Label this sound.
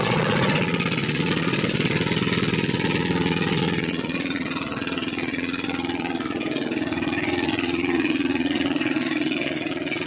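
boat engine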